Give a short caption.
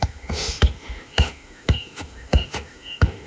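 A football being juggled on the foot.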